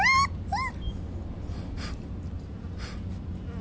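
Puppy giving two high-pitched yips right at the start, a longer wavering one then a short rising one, then falling quiet.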